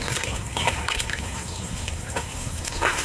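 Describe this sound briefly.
Hands squelching and splashing through shallow, watery mud, with irregular wet slaps and splats.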